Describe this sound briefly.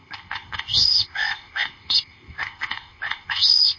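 Lure recording of sintar crake and moorhen calls mixed together.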